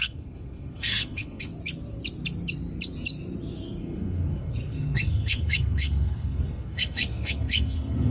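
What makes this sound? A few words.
shrike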